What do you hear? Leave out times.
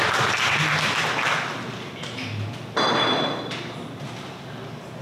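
Audience applauding.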